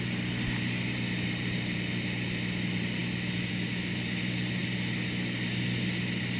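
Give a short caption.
Small propeller airplane's piston engine and propeller droning steadily in cruise, heard inside the cabin as a low, even hum with rushing air noise.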